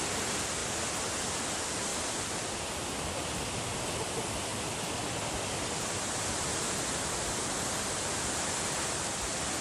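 Loud, steady rush of a waterfall, white water pouring and splashing down over rocks.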